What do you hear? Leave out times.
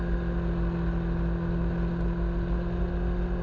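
Sportbike engine running hard at track speed, its pitch falling and rising with throttle and gear changes, over a steady low rush of wind.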